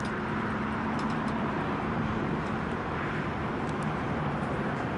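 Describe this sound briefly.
Pacific National NR class diesel-electric locomotives running as they haul an intermodal freight train toward the listener.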